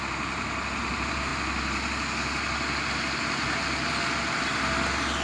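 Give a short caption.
Heavy diesel trucks running in slow traffic.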